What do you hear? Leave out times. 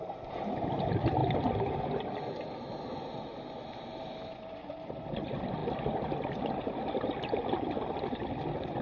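Scuba divers breathing through their regulators underwater.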